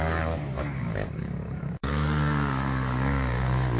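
Off-road quad engine running with its pitch rising and falling as the throttle is worked, clawing up a muddy climb. The sound breaks off for an instant about halfway through, then the engine carries on revving.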